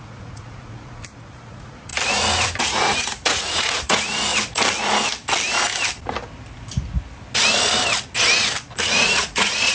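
Handheld electric power tool run in about a dozen short trigger pulls, in two runs with a pause of about a second between them. The motor's whine rises and falls with each pull.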